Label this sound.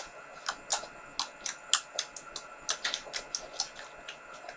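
clicks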